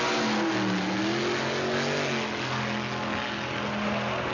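Drag-racing cars accelerating down the strip at full throttle, a loud engine note over a harsh exhaust blare. The pitch dips and climbs again about a second in, then holds steady.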